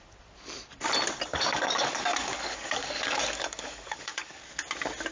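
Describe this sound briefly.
Empty glass bottles and aluminium cans clinking and rattling against each other as gloved hands dig through a recycling bin full of them, with plastic bags rustling.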